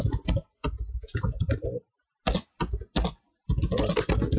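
Typing on a laptop keyboard: quick runs of keystrokes with short pauses between them.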